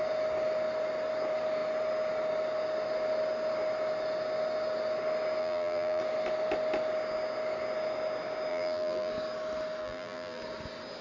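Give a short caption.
Shark Navigator upright vacuum cleaner running with a steady motor whine.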